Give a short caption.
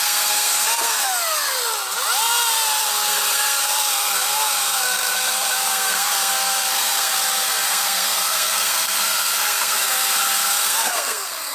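Atlas 80V cordless brushless chainsaw cutting rounds off a log: a steady electric motor whine with chain noise.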